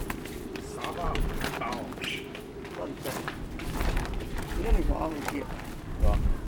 芳苑村, Fangyuan Township - the wind
The sound of the wind, On the streets of a small village
Zoom H6 MS
Changhua County, Taiwan, 9 March 2014, ~08:00